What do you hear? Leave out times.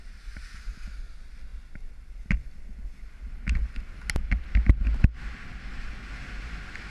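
Wind rushing and buffeting over the microphone during a fast ski descent on snow, with a steady low rumble and hiss.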